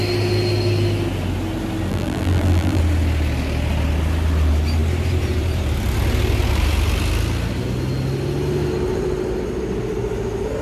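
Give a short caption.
Heavy diesel truck engine running with a low, steady drone on a steep climb.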